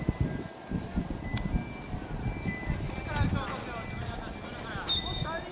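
Distant shouts from players calling to each other across a soccer pitch, coming in short bursts a few seconds in and again near the end, over uneven low rumbles and thuds.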